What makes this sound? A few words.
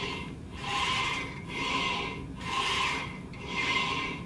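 sliding plate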